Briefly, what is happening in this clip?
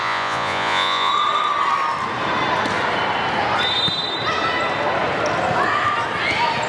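Volleyball rally in a large gym hall: the ball struck in sharp slaps, with players and spectators calling out over the constant hall noise.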